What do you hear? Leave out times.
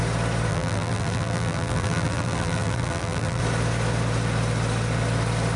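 Small farm vehicle's engine running steadily at an even speed while driving, with a constant low hum and no change in pitch.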